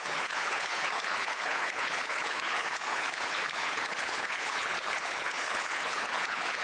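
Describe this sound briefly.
Audience applauding steadily, the clapping holding at an even level without letting up.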